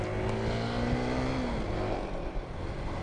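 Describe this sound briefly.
A motorcycle engine running hard at high revs, loud. Its pitch climbs slightly.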